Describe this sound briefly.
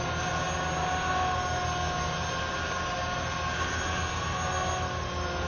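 Electric Align T-Rex 450 SE V2 RC helicopter hovering: a steady whine from its brushless motor and gears over the fast chop of the rotor blades.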